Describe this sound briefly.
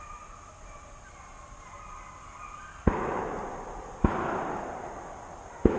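Four gunshots in quick succession.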